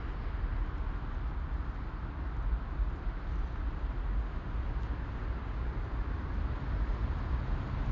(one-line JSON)
{"title": "Grasweg, Kiel, Deutschland - Binaural soundwalk Kiel, Germany", "date": "2021-04-06 16:10:00", "description": "Binaural soundwalk in Kiel, Germany, 2021-04-06, pushing my bicycle from Grasweg to Gutenbergstraße, turned right to Eckernförder Straße, turned right following Eckernförder Straße for 1.7 km ending in an underground parking. Mostly traffic noise, @05:30 a very short and light hailstorm, occasionally slight wind rumble (despite wind protection), pedestrians and cyclists, birds (gull, black bird). Zoom H6 recorder, OKM II Klassik microphone with A3 power adapter and wind shield earmuffs.", "latitude": "54.33", "longitude": "10.12", "altitude": "31", "timezone": "Europe/Berlin"}